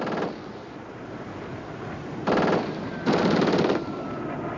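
Short bursts of rapid automatic gunfire from a fighter's guns in a dogfight: one burst at the start and two more around the middle. Under the bursts is a steady hiss, and a faint, slowly falling whine comes in partway through.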